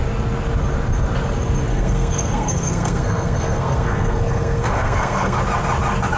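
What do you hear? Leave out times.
DB amplified speaker humming steadily with its power on. This is the abnormally loud hum being traced, though no offset voltage is found at the speaker output.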